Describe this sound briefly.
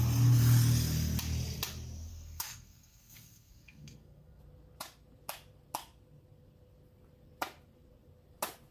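Dry coconut shells being cracked apart by hand, a string of sharp separate cracks.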